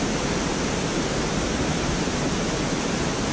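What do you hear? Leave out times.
Steady rushing of a small stepped waterfall cascade pouring into a river pool.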